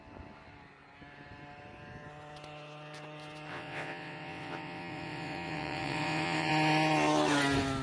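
49cc two-stroke pocket ATV engine held at a steady high pitch as it approaches, growing steadily louder. It passes very close near the end, where it is loudest and its pitch drops as it goes by.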